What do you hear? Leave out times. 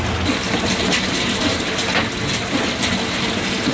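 Water pouring steadily from a pipe into a plastic basin, with small splashes and knocks as hands work in the water.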